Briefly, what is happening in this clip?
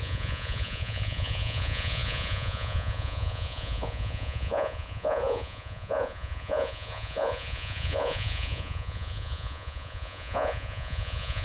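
Old Belarus MTZ tractor's diesel engine running steadily under load while tilling.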